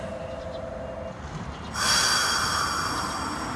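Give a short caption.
Hankai Tramway streetcar No. 503 pulling out: a short steady tone.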